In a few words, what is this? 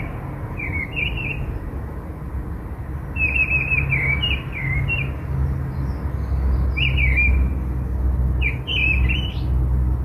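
bird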